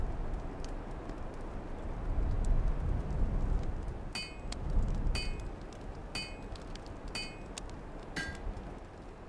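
Open log fire crackling under the low rumble of gusting storm wind, which eases off toward the end. About halfway through come five short ringing clinks, one a second, the last lower in pitch.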